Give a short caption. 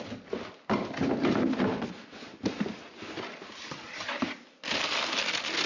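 Cardboard packaging and tissue paper rustling and crinkling as a shoebox is pulled from a cardboard mailer and opened, and a new running shoe is lifted out of its paper wrapping.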